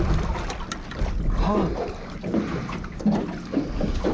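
Wind rumbling on the microphone and water moving around a small boat, with a few light knocks and a short murmur of voice about one and a half seconds in.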